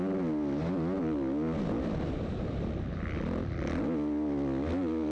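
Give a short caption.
Motocross bike engine heard loud and close from the bike itself, revving hard and backing off again and again, its pitch climbing and falling several times as the rider accelerates and slows around the track.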